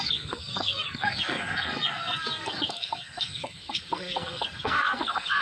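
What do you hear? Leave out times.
Free-range chickens.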